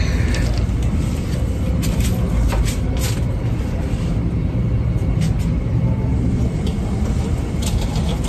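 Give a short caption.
Steady low background rumble, with scattered small clicks and rustles of handling.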